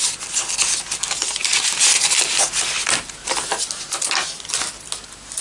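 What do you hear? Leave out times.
Paper and card rustling with many small sharp clicks and crackles as a sheet of foam adhesive dimensionals is handled and the dots are peeled off and pressed onto card stock.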